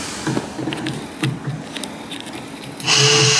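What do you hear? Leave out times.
Cordless drill driving screws into a wooden drawer front, fitting the bedside table's handle.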